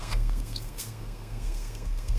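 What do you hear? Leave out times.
Scattered clicks of a computer mouse and keyboard being worked, over a steady low electrical hum.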